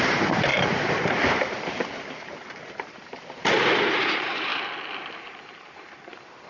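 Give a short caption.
Footsteps rustling through dry melon vines.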